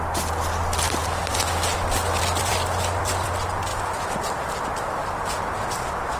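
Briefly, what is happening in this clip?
Footsteps crunching through dry leaf litter on a woodland floor, a steady walking pace that grows fainter as the walker moves away.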